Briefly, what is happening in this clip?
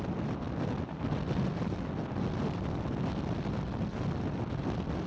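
Steady wind roar buffeting the microphone of a camera mounted low on the side of an MTI powerboat running at speed, mixed with the rush of water and the boat's running noise.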